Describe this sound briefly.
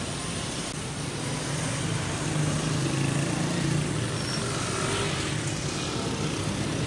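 Heavy city road traffic: a steady wash of car and motorbike engines and tyre noise.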